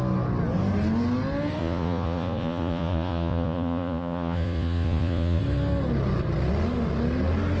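Drag-racing Harley-Davidson V-twin motorcycles accelerating hard down the strip at full throttle. The engine pitch climbs steeply, drops back at each gear shift and climbs again, several times over.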